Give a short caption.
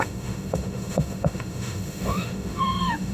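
Several dull knocks from a phone being handled and bumped about.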